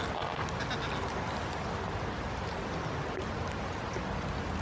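A goat kid's short bleat tailing off at the very start, then quiet apart from a steady background hiss. A single sharp click sounds about three and a half seconds in.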